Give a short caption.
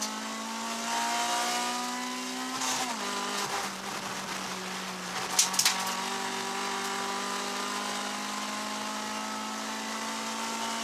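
Honda CRX race car's B20 VTEC four-cylinder engine at racing revs, heard from inside the cabin. It climbs slowly in pitch along a straight and drops sharply several times on shifts and braking, with quick rev blips on the downshifts.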